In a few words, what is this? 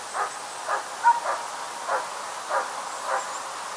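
animal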